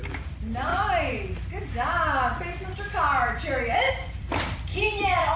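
A person talking indistinctly, with a few sharp taps or knocks, the clearest about four and a half seconds in.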